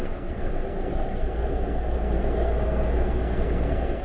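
Large truck's diesel engine and road noise heard from inside the cab while driving, a steady low drone with an even engine hum.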